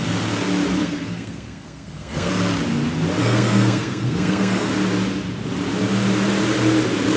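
Monster truck engine revving hard, easing off briefly about one and a half seconds in, then opening up again and held high, its pitch rising and falling with the throttle.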